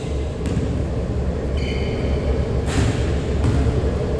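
Steady low rumble of background noise in a gymnasium, with a brief high squeak about two seconds in and a single sharp knock about three seconds in.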